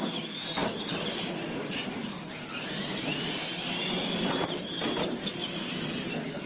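Electric R/C monster trucks racing on a concrete floor: motor and gear whine rising and falling with the throttle over tyre noise, with a few knocks.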